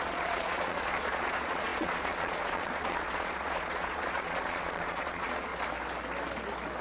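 Applause from a room of people, a dense, steady clapping that eases off slightly near the end.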